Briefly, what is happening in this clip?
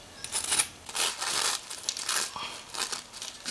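A serrated bread knife sawing through a milk bun's crisp vanilla sugar crust, giving a crackling crunch with each stroke.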